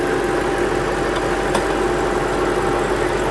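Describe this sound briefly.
BMW 7 Series (E66) engine idling steadily with the air conditioning switched on high.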